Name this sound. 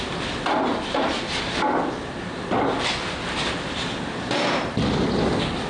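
knock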